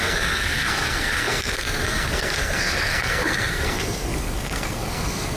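Spinning reel cranked quickly to land a hooked fish, its gears whirring steadily until about three and a half seconds in, then stopping as the fish splashes at the surface.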